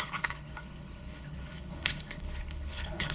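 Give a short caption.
A kitchen utensil clinking and scraping against a bowl in a few light, irregular clicks as grated vegetables and coconut are mixed into soaked moong dal.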